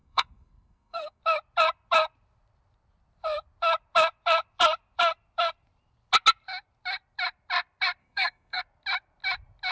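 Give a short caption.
Woodhaven Ninja Venom three-reed diaphragm mouth call, with a snake-tongue top reed, blown to imitate a hen turkey: a few single notes.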